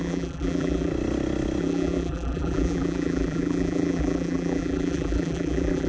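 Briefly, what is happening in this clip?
Husqvarna FX 350 dirt bike's four-stroke single-cylinder engine running under way, steady and loud.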